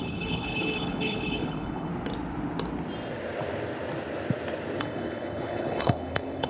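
A metal spoon stirring chopped vegetables in a glass mixing bowl: a steady rustling scrape, with a few sharp clinks of the spoon against the glass.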